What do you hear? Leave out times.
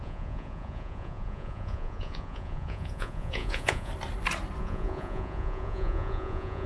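Outdoor city traffic by a river: a steady low rumble.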